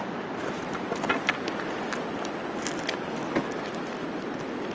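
A plastic bag being opened and handled: a few scattered crinkles and clicks over a steady outdoor hiss.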